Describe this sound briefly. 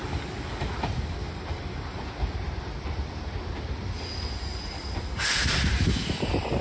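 Nishitetsu 600 series electric train pulling away: its traction motors whine, rising steadily in pitch as it gathers speed, over the clack of wheels on rail joints. The sound fades as the train draws away.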